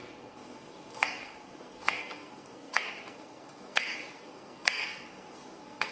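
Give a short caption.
Kitchen knife chopping rings of bitter melon into small pieces on a plastic cutting board.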